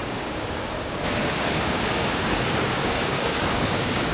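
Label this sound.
stream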